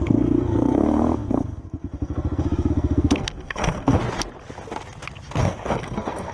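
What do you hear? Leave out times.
Honda 400EX quad's single-cylinder four-stroke engine running under throttle.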